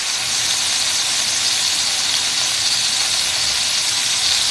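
Chicken breasts frying in a countertop electric skillet: a steady sizzle.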